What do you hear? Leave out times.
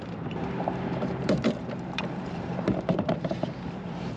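Knocks and clatter of a paddle and gear against the plastic hull of a fishing kayak as the angler moves about and sits down.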